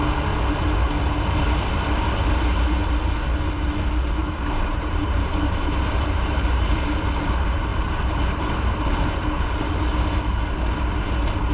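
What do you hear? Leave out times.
Motorcycle riding at speed.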